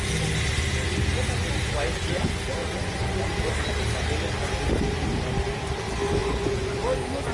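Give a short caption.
Outdoor ambience of a steady low rumble, with indistinct voices talking in the background.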